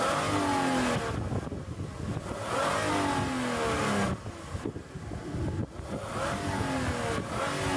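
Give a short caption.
A 2006 Toyota Mark X 250G's 2.5-litre V6 being revved while stationary, heard from the rear of the car: the engine note rises and falls back several times, with short drops toward idle between the blips.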